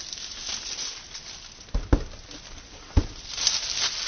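Plastic shrink wrap crinkling as it is pulled off a cardboard board-game box, with a few sharp knocks as the box is handled: two close together about halfway through and one more about three seconds in.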